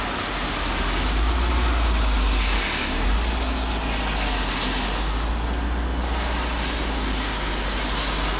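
BMW E39 M5's V8 on its stock exhaust, idling and creeping along at low speed with a low, steady rumble that swells briefly about one and a half seconds in.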